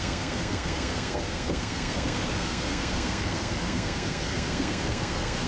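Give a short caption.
Steady running noise inside a moving Metro-North M2 electric railcar: a continuous low rumble of wheels on rail and the car's running gear.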